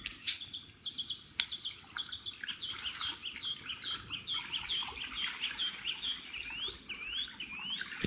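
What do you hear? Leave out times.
Water sloshing and splashing as the soft rim of a backyard pool is pressed down and water spills over the edge onto concrete, with a few sharp clicks along the way.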